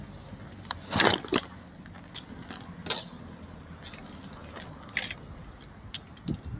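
Handling noise: scattered clicks, taps and rustles as a phone is handled and moved over a wooden bench, with the loudest rustle about a second in.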